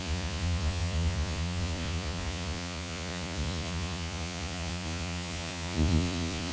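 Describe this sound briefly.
Heavy rain pouring steadily on pavement and lawn.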